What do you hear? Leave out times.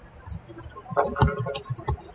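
Computer keyboard typing in quick, irregular bursts of key clicks.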